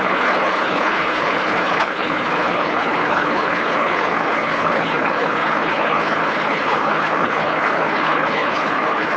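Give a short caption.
Engine-driven sawmill running steadily.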